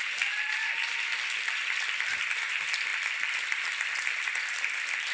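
Audience applauding, with a couple of whoops in the first second.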